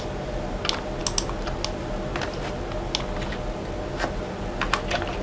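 Irregular, scattered clicks of a computer mouse and keyboard being worked while selecting and orbiting in a 3D modelling program, over a faint steady electrical hum.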